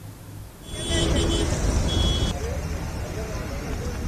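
Street noise with traffic and people's voices, starting abruptly about a second in, with two short high steady tones like beeps early on.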